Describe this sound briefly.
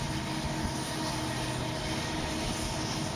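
A pair of EMD SD70 diesel locomotives with two-stroke V16 engines running hard under load, together with the steady rumble of loaded coal hoppers rolling over the rails.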